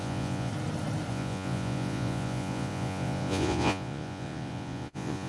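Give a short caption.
Steady whirring motor hum, with a pan of beef stew simmering under it. Three short sharp clicks break in.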